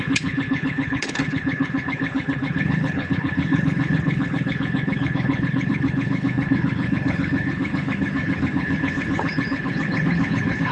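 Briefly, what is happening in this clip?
A small engine running steadily with a rapid, even pulsing beat.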